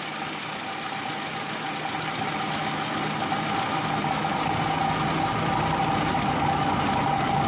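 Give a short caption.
Grey Ferguson TE20 ('Grey Fergie') tractor engine running steadily under load while pulling a mounted plough.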